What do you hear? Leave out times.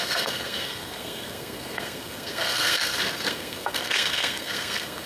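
Handling noise from stretching a bungee cord around a log frame: rustling in dry leaf litter and of the cord in several short bursts, with a few sharp clicks.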